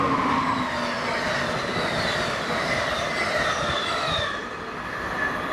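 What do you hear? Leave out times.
Amtrak Keystone electric passenger train, a Siemens ACS-64 locomotive with Amfleet coaches, passing at about 80–85 mph.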